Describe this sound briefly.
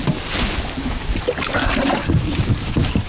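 Jacket fabric rustling against a body-worn camera, with irregular knocks and thumps from moving about on a fishing boat's deck.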